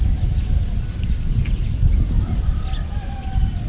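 Wind buffeting the microphone in uneven gusts, with faint bird calls in the background, a few drawn-out, slightly falling notes in the second half.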